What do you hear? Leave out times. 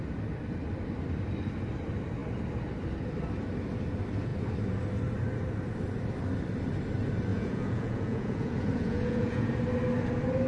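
ЭП2Д electric multiple unit pulling away and accelerating: a whine from its traction drive rises in pitch in steps while the rolling noise grows steadily louder.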